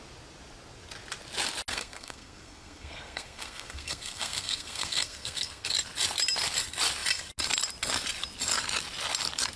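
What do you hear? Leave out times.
Dry, gravelly soil being dug out by hand.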